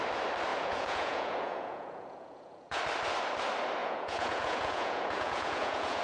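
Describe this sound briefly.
M60 machine guns firing blanks in long automatic bursts.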